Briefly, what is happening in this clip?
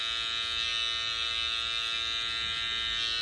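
Small electric detailing clipper switched on and buzzing steadily as it trims hair at the neck and around the ear.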